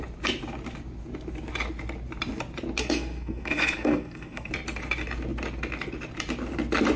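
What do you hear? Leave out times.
Irregular small clicks and taps of 3D-printed plastic gears and a crank rod being handled and worked through a spring.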